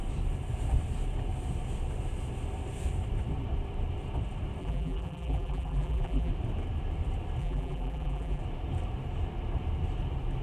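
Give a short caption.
Passenger train running along the track: a steady low rumble of wheels and carriage, heard from inside the carriage.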